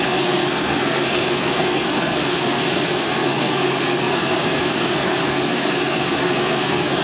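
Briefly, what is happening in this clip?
Boeing B-17 bomber's Wright R-1820 Cyclone radial engines idling on the ground, a loud, steady, unbroken drone with an even hum beneath it.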